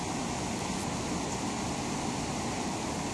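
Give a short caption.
Rushing whitewater of a river's rapids and falls: a steady, unbroken roar of churning water.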